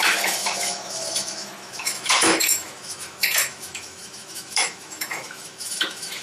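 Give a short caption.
Scattered metal-on-metal clinks and knocks as steel sockets, a steel bar and the bender's steel plate are handled on a bench vise.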